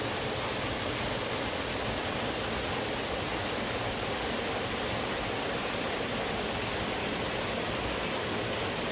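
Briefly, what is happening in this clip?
Waterfall rushing as a steady, loud roar of falling water.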